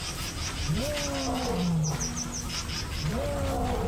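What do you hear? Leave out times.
Male lion roaring.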